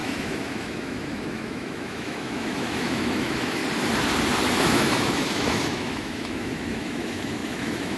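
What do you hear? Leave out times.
Small Mediterranean Sea waves washing onto a sandy beach and around rocks.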